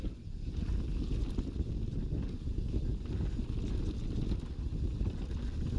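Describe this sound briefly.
Wind buffeting the microphone of a mountain bike's action camera at speed on a descent, a steady low rumble mixed with the Schwalbe Nobby Nic tyres running over dirt singletrack.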